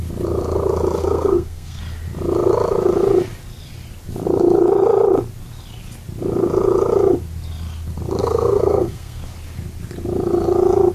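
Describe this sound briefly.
Domestic cat purring.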